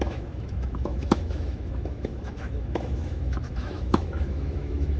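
Tennis rally on a clay court: a run of sharp racket-on-ball strikes about every second or so, the loudest about a second in and again just after four seconds, with fainter ball bounces between.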